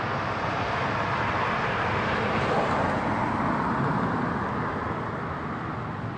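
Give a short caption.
Cars passing on a road, each one swelling and fading away.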